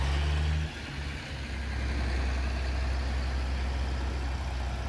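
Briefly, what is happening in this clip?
Classic lorry diesel engines running.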